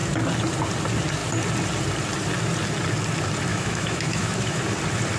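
Onions and tomatoes frying in hot mustard oil in a kadai: a steady sizzle, with a few light clicks now and then.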